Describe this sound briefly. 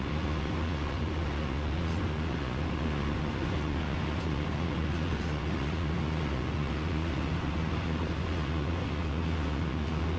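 Bombardier Q400 turboprop heard from inside the passenger cabin: the steady low drone of its six-bladed propellers over rushing air noise.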